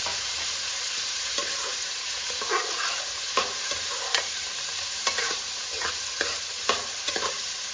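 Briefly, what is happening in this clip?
Diced potatoes, carrots and French beans sizzling in hot oil in a metal kadai, with a steady hiss. A metal spatula stirring them scrapes and knocks against the pan.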